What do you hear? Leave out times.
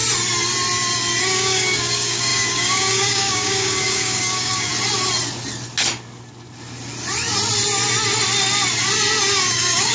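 Blade mSR X micro RC helicopter's small electric motors and rotor blades whining in flight, the pitch wavering as the throttle is worked.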